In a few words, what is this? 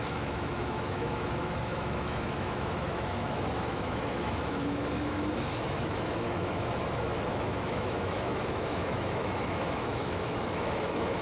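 subway train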